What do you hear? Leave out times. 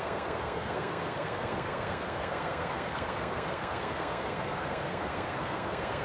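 Shallow river babbling steadily over a stony, gravel bed: an even, unbroken rush of running water.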